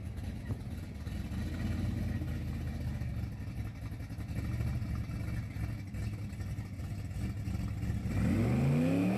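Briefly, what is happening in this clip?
Carbureted Chevy 350 small-block V8 with a big cam.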